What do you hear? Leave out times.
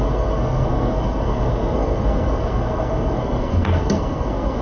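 Steady low room hum with scattered light clicks and knocks.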